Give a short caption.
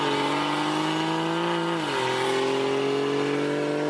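Cummins turbo-diesel pickup accelerating hard, heard from inside the cab with the rear window open.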